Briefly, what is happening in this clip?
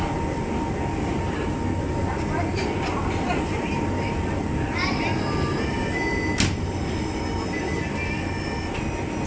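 Steady running noise of the Monte Generoso electric rack railway car heard from inside the passenger cabin.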